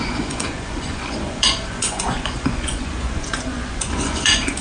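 Metal chopsticks clinking against a bowl a few times as food is picked out, faint.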